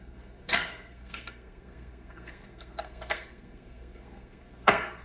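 A few sharp clicks and knocks of small kitchen containers being handled and set down on a countertop. The loudest comes about a second in and again near the end.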